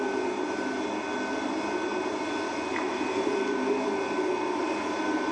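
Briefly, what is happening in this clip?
Steady underwater rushing and whirring of a no-limits freediving sled descending its guide cable, slowly getting louder, with a thin high whine that keeps breaking off and coming back.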